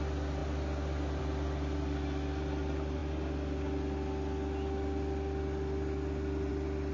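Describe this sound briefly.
Diesel engines of road-construction machines, a Hamm HD 13 tandem roller and an asphalt paver, running steadily: a loud, deep, unbroken hum with a steady higher drone on top, growing slightly louder.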